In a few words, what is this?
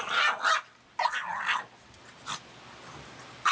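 dog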